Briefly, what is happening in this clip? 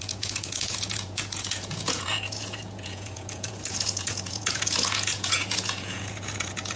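A knife shaving and scraping a dry, hard bar of Dalan soap coated in green paint and varnish.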